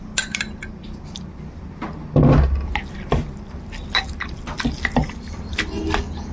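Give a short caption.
Utensils clicking and clinking on dishes during a meal: scattered small sharp clicks.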